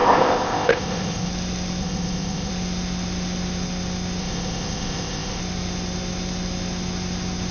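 Sound breaks off with a sharp click, another click follows about half a second in, then a steady low electrical hum with faint hiss, the kind left on a videotape after the recorded audio ends.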